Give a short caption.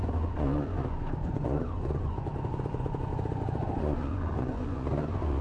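Two-stroke single-cylinder engine of a TRS RR 300 sidecar trials outfit running at low speed under throttle as the outfit climbs a muddy woodland section. Its revs rise and fall with the throttle.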